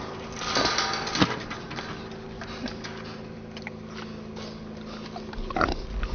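A pig grunting at the wire fence of its pen, with a low thump near the end.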